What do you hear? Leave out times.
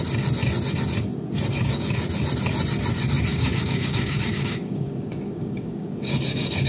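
Steel blade of a Kizer Fighter folding knife (154CM steel) stroked rapidly across the fine side of a DMT Duo Sharp diamond plate.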